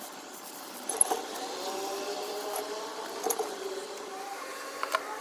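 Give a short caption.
A motor vehicle's engine hum with a slowly falling pitch, as of a car passing, with a few sharp clicks and knocks.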